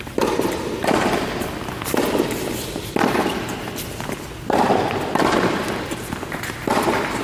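Tennis ball being struck by rackets and bouncing on a hard court during a rally: about eight sharp pops at uneven intervals, each echoing in the indoor tennis hall.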